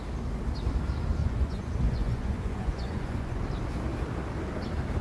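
Small birds chirping in short, high notes, repeated every second or so, over a steady low rumble of wind and traffic.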